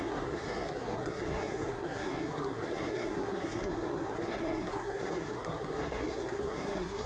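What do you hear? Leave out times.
Giant Fathom mountain bike rolling along, with tyre noise and wind on the microphone and a steady hum.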